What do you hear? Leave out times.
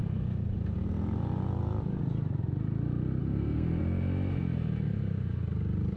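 Motorcycle engine running as the bike is ridden.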